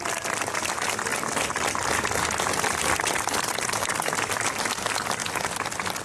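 A crowd applauding, many hands clapping steadily without a break.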